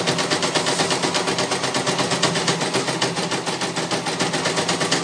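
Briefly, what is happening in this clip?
CNY E900 computerized embroidery machine stitching a design, its needle going in a fast, steady clatter.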